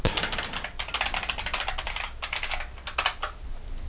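Computer keyboard being typed on in several quick runs of keystrokes as a web address is entered. The typing stops a little before the end.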